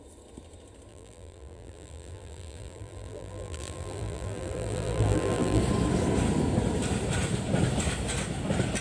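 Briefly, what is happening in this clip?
A container freight train hauled by an electric locomotive approaches with a faint whine.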